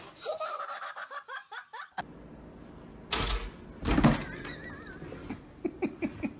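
People laughing, ending in a quick run of short "ha-ha" pulses, with two loud clattering crashes about three and four seconds in.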